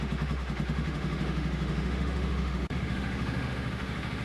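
Polaris Ranger 6x6's single-cylinder engine running steadily after a top-end cleanup, new head gasket and cleaned carburettor, following two years of sitting. There is a brief dropout about three seconds in, then it carries on running.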